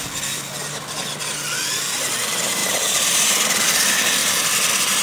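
R/C monster truck running on concrete: motor and tyre noise that grows louder over the last couple of seconds, then cuts off abruptly.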